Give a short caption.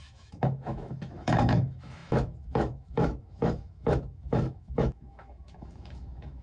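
A rolling pin works noodle dough on a wooden board with irregular rubbing and knocks.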